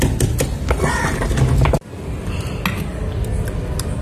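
Garlic being pounded in a small stone mortar: a few quick knocks, about five a second, then a crushing, grinding stretch. After a sudden drop about two seconds in, only a few faint taps of the stone mortar against a steel plate as the paste is pushed out.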